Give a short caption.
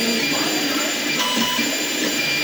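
Tevo Tornado 3D printer running a print.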